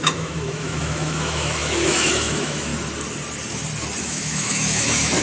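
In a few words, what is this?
road traffic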